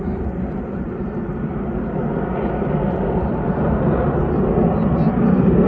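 Airplane flying overhead, its engine noise a dense rumble that grows steadily louder as it approaches.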